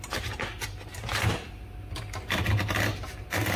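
Paper being fed into an Olivetti Lettera 22 typewriter by turning its platen roller: a few light clicks from the roller mechanism, the loudest about one and a half seconds in, followed by soft rustling and sliding of the paper sheet.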